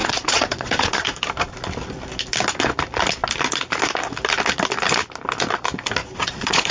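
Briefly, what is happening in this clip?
Clear plastic toy bag crinkling and crackling as it is squeezed and worked by hand to free a small plastic figure. It comes in irregular rustles with a few brief lulls.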